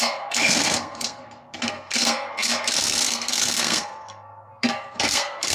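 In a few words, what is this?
power driver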